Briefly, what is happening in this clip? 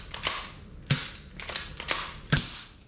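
Toy foam-dart blaster fired at a wall with a bang snap (small snap-pop firecracker) taped to the dart tip, which pops on impact: a series of sharp clicks and cracks.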